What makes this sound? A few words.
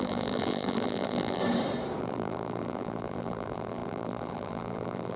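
bus engine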